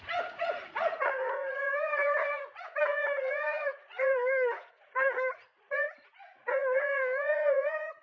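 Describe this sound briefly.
Alaskan malamute "singing".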